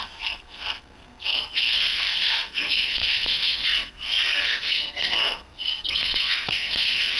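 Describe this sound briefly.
Budgerigar chattering in loud, uneven bursts of scratchy warble, with several sharp clicks among them.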